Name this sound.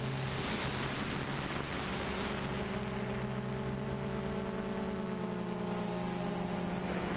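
drone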